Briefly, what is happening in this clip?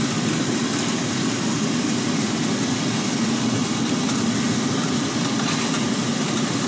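Self-propelled hay windrower running steadily as it mows.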